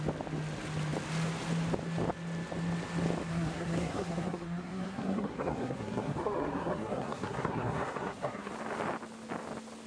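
Motorboat engine running with a steady hum that steps up in pitch about halfway through, as the boat speeds up. Wind buffets the microphone and water splashes throughout.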